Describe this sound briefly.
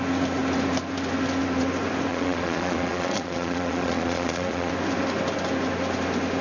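Holland mobile flash butt rail welder flashing a rail joint: a steady, loud machine hum with irregular crackling as the clamped rail ends arc and throw sparks.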